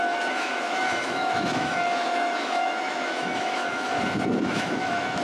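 A steady electrical whine from an electric train at the station, a held tone with a second tone an octave above it, over a low hiss. A brief low rumble comes about four seconds in.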